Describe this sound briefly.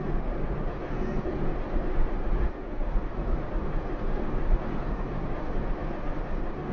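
Tractor engine running steadily under load while pulling a mouldboard plough slowly through the field, a constant drone with a steady whine over it.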